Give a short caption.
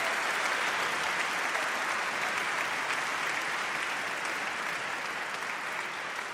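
Audience applauding.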